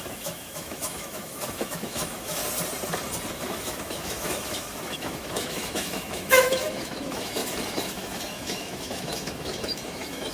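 Steam locomotive and its carriages rolling slowly past close by, wheels clicking and clanking over the rail joints with a steady rumble. There is one short pitched note, a squeal or toot, about six seconds in.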